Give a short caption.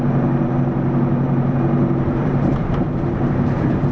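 Mitsubishi Fuso PDG-AA273KAN city bus heard from inside, its diesel engine running with a steady hum. A few faint clicks and knocks sound now and then.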